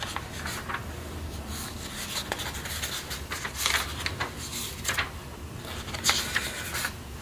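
Pages of a paperback shop manual being leafed through: a series of faint paper rustles and page flips, the clearest one near the end.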